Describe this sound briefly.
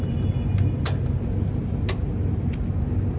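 Sharp clicks of an electric reach truck's start-up controls (key switch, emergency-stop knob and rocker switch) being worked.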